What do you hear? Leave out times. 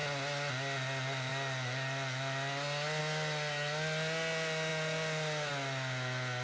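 Gas chainsaw cutting into a standing tree trunk, its engine pitch wavering as the chain bogs and recovers in the wood.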